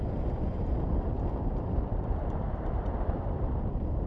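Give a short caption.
Steady, loud rush of airflow buffeting the microphone of a camera mounted on a hang glider's wing in flight.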